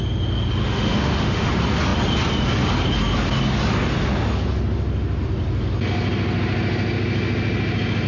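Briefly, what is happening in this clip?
German Leopard tank on the move, heard from on top of the hull: its diesel engine drones loudly and steadily.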